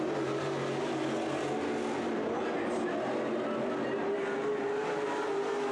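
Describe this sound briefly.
A field of WISSOTA Super Stock dirt-track race cars running under power, their V8 engines a continuous loud drone whose pitch wavers up and down as the cars work around the oval.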